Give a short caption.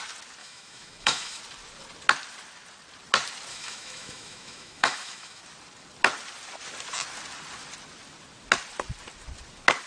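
A Battle Horse Knives Chris Caine survival tool, a heavy chopping blade, chopping into a downed sapling.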